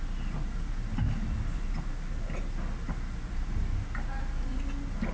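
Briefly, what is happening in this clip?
A person drinking from a plastic bottle: irregular swallowing gulps and small mouth clicks over a low steady hum.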